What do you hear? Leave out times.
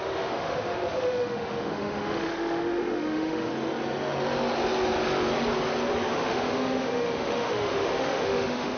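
A field of dirt-track race cars running around the oval, their engines rising and falling in pitch as they accelerate down the straights and lift for the turns.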